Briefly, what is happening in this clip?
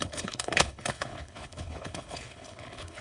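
Scissors cutting into clear packing tape on a cardboard box, with irregular crackling, scraping and tearing of the tape and rustling as the box is handled.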